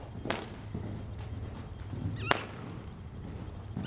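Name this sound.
whip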